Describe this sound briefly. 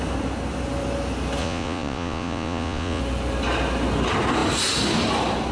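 Komatsu PC200 hydraulic excavator's diesel engine running steadily while its bucket works at a steel mill structure during demolition.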